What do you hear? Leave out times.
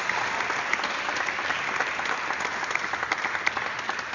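Congregation applauding.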